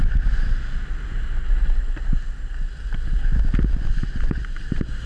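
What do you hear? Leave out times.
A snowboard sliding and scraping over packed snow, with wind rumbling on the action camera's microphone.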